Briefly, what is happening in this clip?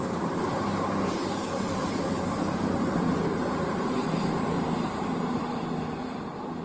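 Two coupled CrossCountry Voyager diesel-electric multiple units passing, with their underfloor diesel engines running.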